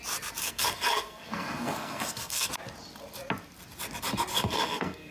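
Kitchen knife slicing a tomato on a wooden cutting board: irregular cuts, the blade knocking and rubbing against the wood with each stroke.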